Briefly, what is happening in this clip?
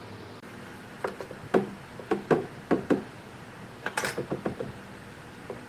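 Scattered light knocks and clicks of a metal square and marking tool being set against and handled on a solid-wood box on a wooden workbench, over a faint steady hiss.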